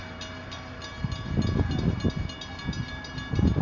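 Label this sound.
crossing bell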